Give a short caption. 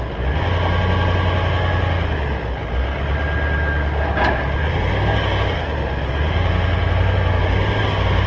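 Four-wheel-drive engine working at low speed up a rutted dirt track.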